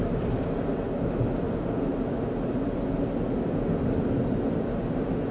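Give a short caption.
Car interior.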